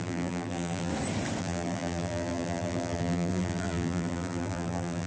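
Road traffic: a steady wash of traffic noise with a car engine running close by, loudest about halfway through.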